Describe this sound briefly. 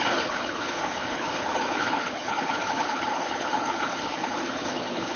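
Bandsaw ripping a fruitwood log lengthwise, the blade cutting steadily through the wood.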